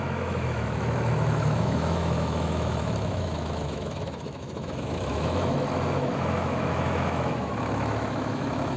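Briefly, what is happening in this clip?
Sonalika DI 745 III tractor's diesel engine running and revving while the tractor, rotavator attached, is stuck in deep mud.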